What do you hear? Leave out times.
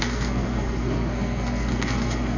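Kitchen knife cutting and shaving the husk off the top of a coconut: scattered short slicing scrapes.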